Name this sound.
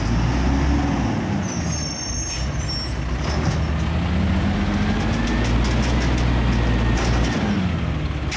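garbage truck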